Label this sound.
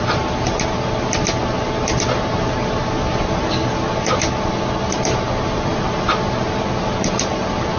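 computer clicks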